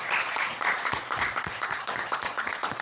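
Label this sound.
applause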